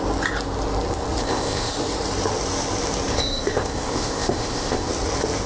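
Fried rice sizzling in a nonstick pan while it is stirred and turned with a wooden spatula, with scattered light scrapes and taps of the spatula on the pan. The sizzle grows stronger after about a second and a half.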